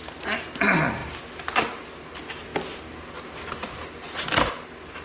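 Stiff kraft paper wrapping rustling, crinkling and tearing in irregular handfuls as a package is unwrapped, with a heavier thump about four and a half seconds in.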